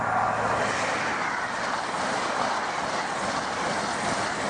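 LNER High Speed Train (Class 43 power cars hauling Mk3 coaches) passing close by at speed: a loud, steady rush of wheels on rail and air.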